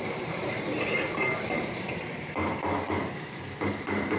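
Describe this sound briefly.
Steel ladle stirring dal in an aluminium pot, scraping and clinking against the pot's sides, over a steady sizzling hiss from the pot on the gas flame.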